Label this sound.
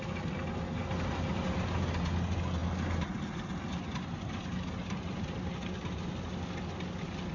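combine harvester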